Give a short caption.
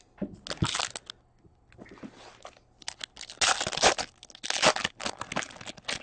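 Foil-wrapped O-Pee-Chee Platinum hockey card packs crinkling and tearing as they are taken out of their cardboard box and one is ripped open.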